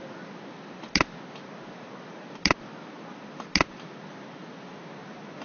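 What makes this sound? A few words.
computer mouse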